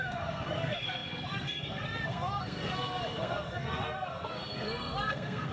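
Crowd of marchers talking over one another, no single voice clear, over a steady low rumble of street traffic.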